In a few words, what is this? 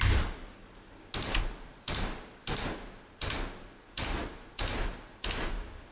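computer clicks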